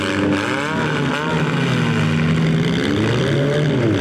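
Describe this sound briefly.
Several stock compact-car engines revving up and down together, the pitch of each rising and falling as the derby cars accelerate and back off.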